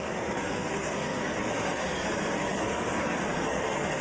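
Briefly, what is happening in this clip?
CSX freight train of phosphate hopper cars rolling past over a grade crossing.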